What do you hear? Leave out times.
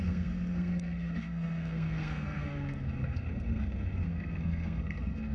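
Enduro race car's engine running hard, heard from inside the stripped, caged cabin, its pitch dipping and rising again and again as the car goes around the track.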